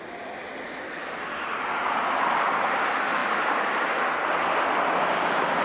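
Jet airliner engines, a broad noisy rush that grows louder over about a second and then holds steady.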